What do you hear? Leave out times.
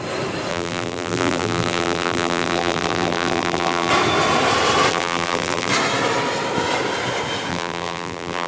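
An airplane flying over.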